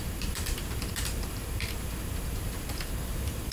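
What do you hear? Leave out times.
Keystrokes on a computer keyboard as a short search phrase is typed.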